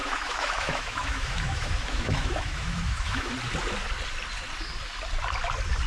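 Shallow river current rippling past close by: a steady wash of moving water with many small splashes and trickles.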